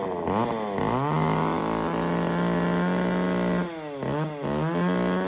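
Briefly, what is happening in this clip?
Makita-badged two-stroke chainsaw, built on the Echo 281 design, revved to full throttle and held at high, steady revs, running strong.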